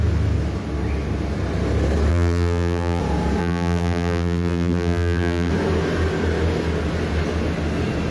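A machine running with a steady low rumble.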